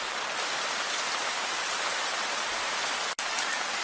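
A steady, even hiss that drops out for an instant about three seconds in.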